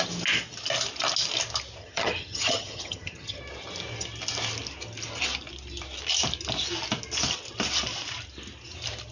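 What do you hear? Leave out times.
Fish pieces being mixed by hand into a wet spice paste in a metal pot: wet squelching and irregular light clicks and knocks against the pot.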